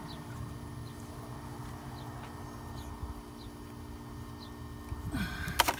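Steady low hum, then a short run of light clicks and rattling near the end as the rear brake caliper is handled.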